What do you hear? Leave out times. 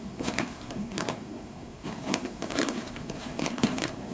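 Crumpled paper crinkling and rustling in irregular soft bursts under the paws of Maine Coon kittens as they clamber about on it.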